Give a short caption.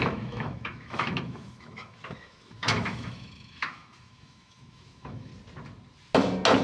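Uneven hammer blows in short clusters, each ringing briefly.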